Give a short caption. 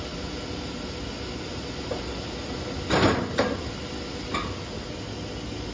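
Steady running noise of HDPE pipe production-line machinery.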